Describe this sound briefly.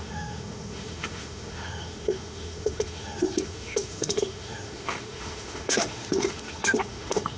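Metal ladle clinking and scraping against a large aluminium pot as broth is stirred, with chickens clucking nearby.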